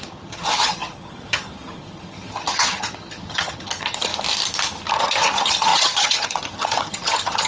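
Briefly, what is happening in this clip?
Thin plastic wrapping crinkling and tearing as a miniature toy is unwrapped from its blind-ball packaging.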